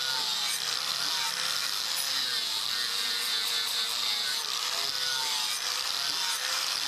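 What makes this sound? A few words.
angle grinder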